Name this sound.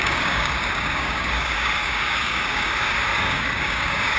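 wind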